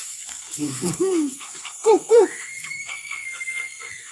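Doberman whining and yelping: a low whine about a second in, two quick louder yelps just after two seconds, then a long, thin high-pitched whine held for nearly two seconds.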